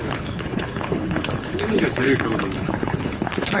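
Footsteps of several people walking on pavement, with quiet, indistinct chatter among them.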